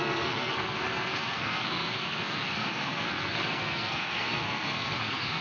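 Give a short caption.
Horizontal wood grinder running and shredding wood, with its discharge conveyor carrying the chips onto a pile. The sound is a loud, even mechanical roar with a faint steady whine over it.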